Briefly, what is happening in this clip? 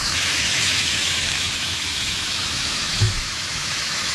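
Pork bulgogi sizzling in a hot frying pan on a camping gas stove.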